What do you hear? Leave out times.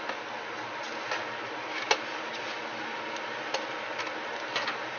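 Steady whir of a small electric blower fan forcing air into a wood fire in a steel drum evaporator's firebox, with a few sharp knocks and clicks.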